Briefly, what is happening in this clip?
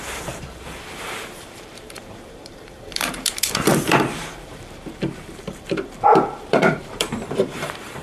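Scattered small clicks, snips and rustles of hand wiring work: wire strippers working on insulated wire.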